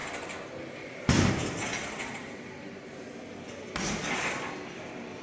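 Two hard strikes land on a hanging heavy punching bag, one about a second in (the louder) and one about four seconds in, the second a high roundhouse kick; each is a sudden thud that dies away over about a second.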